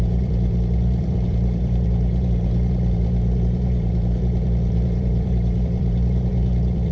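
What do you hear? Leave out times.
Piper Chieftain's piston engine and propeller running steadily at low power while the twin taxis, with no change in pitch or level.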